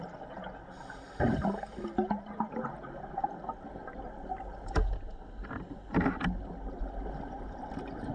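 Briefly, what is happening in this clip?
Scuba regulator breathing heard underwater.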